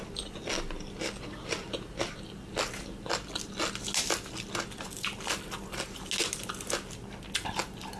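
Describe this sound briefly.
Chewing and crunching of a mouthful of food throughout.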